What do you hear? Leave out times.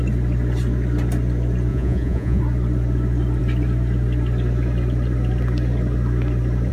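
Steady low hum of aquarium equipment.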